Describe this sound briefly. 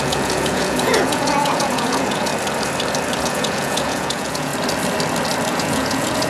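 Metal lathe running with a Sinotruk Howo truck front-wheel spindle turning in it, the cutting tool machining the steel near the spindle's threaded end. The lathe runs with a steady drone and a fast, dense ticking throughout.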